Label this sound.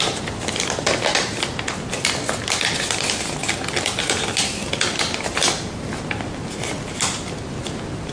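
paper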